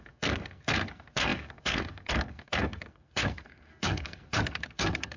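A hand hammer striking an old car trunk seal to flatten out its curve: about a dozen sharp blows, roughly two a second.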